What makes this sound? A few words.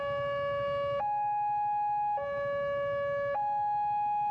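crossing siren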